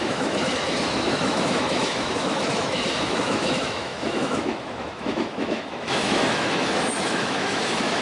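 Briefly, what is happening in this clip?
JR East E233 series electric train passing close at speed: a loud, steady rolling noise with high-pitched ringing from the wheels on the rails.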